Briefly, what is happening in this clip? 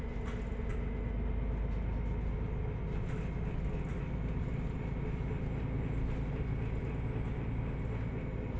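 Cabin ride noise of a Solaris Urbino 18 IV articulated city bus on the move: a steady low rumble with a drivetrain whine and occasional interior rattles.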